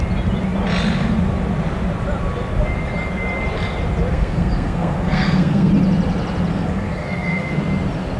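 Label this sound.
dog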